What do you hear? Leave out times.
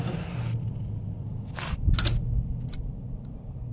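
Scattered metallic clicks and clinks of a wrench working the 10 mm and 14 mm rocker arm nuts on a Predator 224cc engine's cylinder head.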